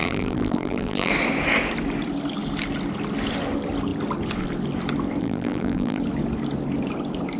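Small stream flowing steadily, an even wash of running water.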